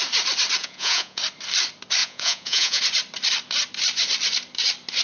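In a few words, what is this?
flour sieve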